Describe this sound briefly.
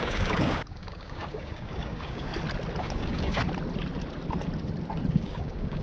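Shallow seawater sloshing and splashing in irregular bursts around a hand holding a cuttlefish under the surface and letting it go, with wind on the microphone.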